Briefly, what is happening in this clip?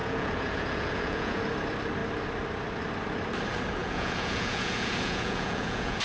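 Diesel farm machinery running steadily: the tractor and the loader lifting a bulk bag of seed over a Claydon drill's hopper.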